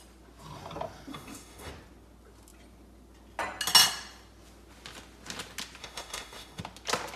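Kitchen clatter of a spatula against dishes: light knocks and scrapes, one loud clatter about three and a half seconds in as the spatula is put down at a bowl, then a run of small clicks.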